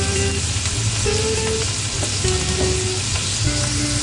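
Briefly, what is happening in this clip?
Minced meat and split peas frying in hot oil in a nonstick pan, sizzling steadily while a spatula stirs and scrapes them, with scattered light clicks of the spatula.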